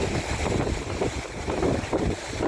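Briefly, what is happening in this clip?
Wind buffeting the microphone outdoors: a continuous, gusting low rumble, with faint voices and small pitched sounds in the background.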